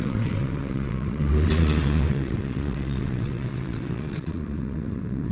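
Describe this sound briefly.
Medium-duty delivery truck's engine idling.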